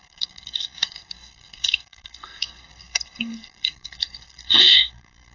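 Yu-Gi-Oh booster pack wrappers and cards being handled: faint, scattered crinkles and clicks, with one louder short rasp just before four and a half seconds in.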